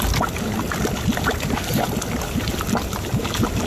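Natural hot spring welling up from the ground into a shallow rock pool, with many small irregular gurgles and pops of water bubbling at the surface.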